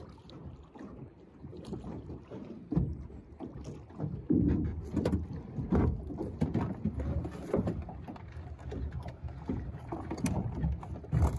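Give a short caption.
Irregular knocks and clunks of a boat's hull and gear being handled aboard, over a low rumble of water and wind.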